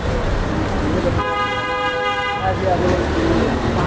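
A vehicle horn sounds once: one steady note lasting just over a second, starting about a third of the way in, over street noise and voices.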